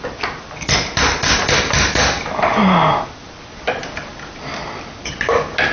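Sharp metal-on-metal clicks from an adjustable wrench worked on a hex key set in an airgun's stock nut: a quick run of about six clicks, about four a second, then a few softer scattered clicks.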